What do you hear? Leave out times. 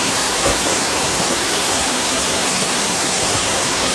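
Steady rushing noise of muddy flash-flood water cascading down a rock face, with a couple of brief knocks.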